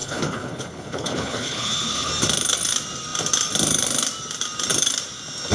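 Handheld electric demolition hammer (jackhammer) breaking up a concrete block wall. Its motor whine rises about two seconds in, then comes in loud bursts about twice a second as the bit works the wall.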